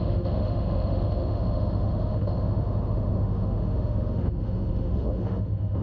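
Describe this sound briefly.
CNC vertical mill's end mill cutting a metal block under flood coolant: a steady machining noise with a few constant tones.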